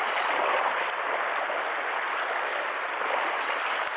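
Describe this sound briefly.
Small sea waves washing against a rocky shoreline.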